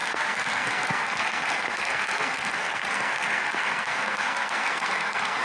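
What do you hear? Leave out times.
Large audience applauding, a steady, sustained round of clapping.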